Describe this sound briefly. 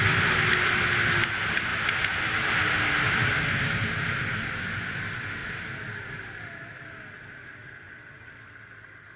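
Snowmobile's two-stroke engine running at speed under wind and track rush, its pitch rising and falling slightly.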